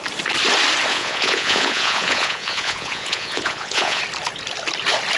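Water lapping and slapping against the hull of a small boat drifting on calm sea: a steady wash dotted with many short splashy ticks.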